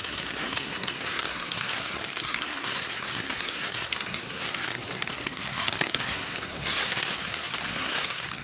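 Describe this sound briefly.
Steady rain falling, with many small drop taps and a few louder ones.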